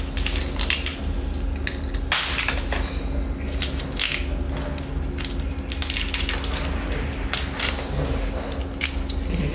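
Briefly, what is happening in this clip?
Irregular scraping and crunching noises from hands working at something on a table, over a steady low hum.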